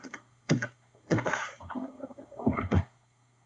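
Computer keyboard: a rapid run of key presses as text is deleted, then three or four single, louder clicks a second or so apart, with a faint steady low hum underneath.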